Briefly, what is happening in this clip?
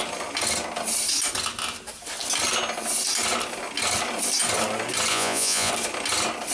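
1913 Stickney 1 3/4 HP hit-and-miss engine being rolled over by its flywheels.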